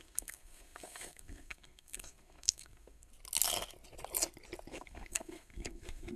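Crunching and chewing of a crisp corn hard-shell taco: small crackles of chewing throughout, with one loud crackling bite into the shell about three and a half seconds in.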